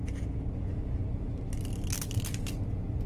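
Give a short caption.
Scissors snipping through a folded parchment baking cup.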